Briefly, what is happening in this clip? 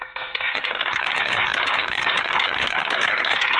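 Audience applauding.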